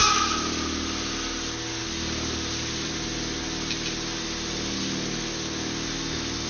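Pressure washer's motor and pump running steadily, with the hiss of its water jet spraying onto a soaked carpet.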